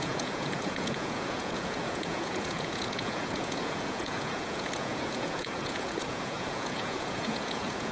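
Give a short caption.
Underwater coral reef ambience: a steady hiss with many scattered sharp clicks and crackles, the crackle of snapping shrimp.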